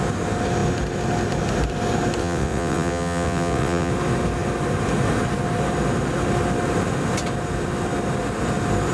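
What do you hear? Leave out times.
Boeing 717-200's tail-mounted Rolls-Royce BR715 turbofan running steadily at low power as the aircraft taxis, heard in the cabin from a seat beside the engine: a constant rumble and rush carrying a steady hum.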